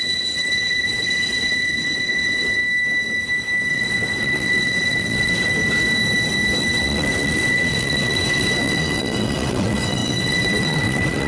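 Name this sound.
train wheels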